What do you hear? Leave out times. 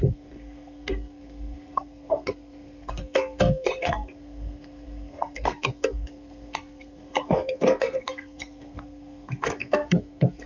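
Clear paint protection film being handled and squeegeed onto a wooden workbench top.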